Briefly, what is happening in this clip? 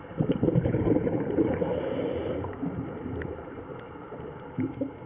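Underwater recording of a scuba diver breathing through a regulator.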